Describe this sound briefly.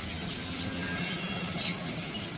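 Budgerigars chirping and chattering: a stream of short, high chirps, fairly faint.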